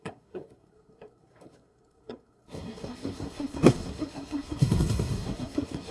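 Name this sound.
car engine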